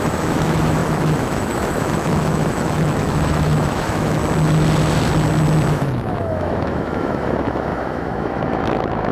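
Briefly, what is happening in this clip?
Electric motor and propeller of a Thermal Rider EP RC glider, heard from an onboard camera.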